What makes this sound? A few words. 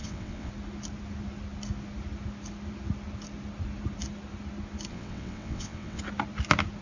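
electric motor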